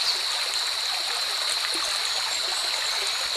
中路坑溪, 埔里鎮桃米里 - Stream and Birdsong
Birdsong, Stream, Cicadas cry, Early morning
Puli Township, Nantou County, Taiwan, June 2015